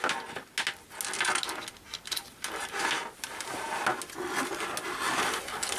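Handling noise as test-lead probes and their cables are plugged into a Mustool MT92 handheld multimeter's input sockets and the meter is moved on a wooden desk: an irregular run of plastic clicks, knocks and rubbing of the leads.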